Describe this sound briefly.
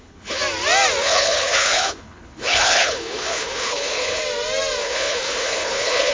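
Mini X8 180 drone's eight small brushless motors (DYS 1306 3100 kV) and propellers buzzing in flight. The pitch wavers up and down with the throttle.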